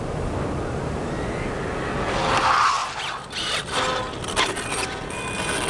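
Steady low rumble, then a brushless electric RC car (Traxxas Slash 4x4 with a Castle 2200kv sensored motor) running on asphalt: a brief motor whine and tyre noise that are loudest about three seconds in, followed by sharp clicks and short whines as it comes close, with a last loud peak near the end.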